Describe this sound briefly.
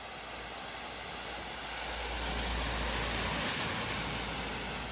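A vehicle driving through floodwater, its engine and the splashing of water building as it approaches.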